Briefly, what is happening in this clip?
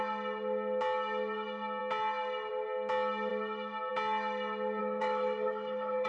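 Two swinging bronze church bells ringing together: a large 550 kg bell tuned to A and a small 30 kg bell tuned to E, both swung by linear motor drives. Their strokes come in a steady, regular train over a continuous ringing hum.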